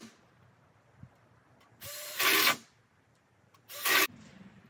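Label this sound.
power drill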